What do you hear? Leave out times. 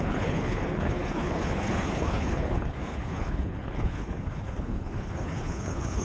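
ATV engine running at a steady pace with wind buffeting the microphone and tyre noise from the gravel trail.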